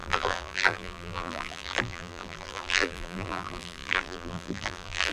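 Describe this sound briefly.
Kayak paddle strokes.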